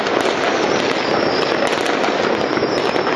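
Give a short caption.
New Year's fireworks and firecrackers going off all around in a dense, unbroken barrage of crackles, pops and bangs that merge into a steady din.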